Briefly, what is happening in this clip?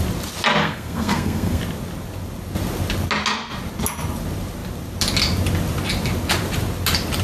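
Scattered light metallic clinks and clicks of a cordless drill and drill bit being handled, as a bit is fitted and tightened into the drill's chuck.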